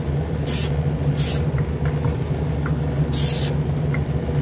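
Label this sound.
spray can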